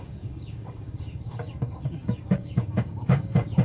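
Animal calls: high, falling peeps repeat throughout. From about one and a half seconds in, a run of short, loud calls comes faster and louder, about four a second near the end.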